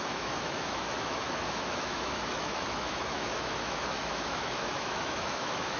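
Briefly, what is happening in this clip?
Heavy rainstorm pouring down, a dense, steady hiss of rain that does not let up.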